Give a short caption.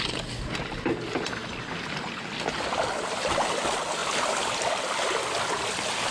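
Mountain bike ridden over a muddy, wet dirt trail: tyres rolling and splashing through mud and puddles, with scattered clicks and knocks from the bike over the rough ground and a steady low hum underneath.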